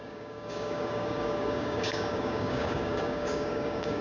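Steady hiss of 75% argon / 25% CO2 shielding gas flowing through a MIG regulator's ball flowmeter as the flow is set, starting about a second in, with a faint steady hum under it. A single click about two seconds in.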